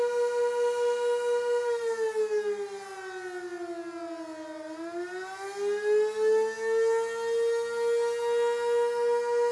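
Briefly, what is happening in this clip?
Sentry 16V1T-B outdoor warning siren sounding the Attack signal with a single tone.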